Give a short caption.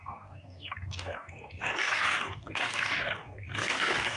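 Riverside sound.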